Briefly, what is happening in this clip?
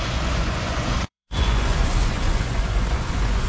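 Road traffic on a wet street.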